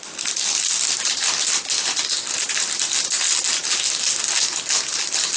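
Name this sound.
candy wrapper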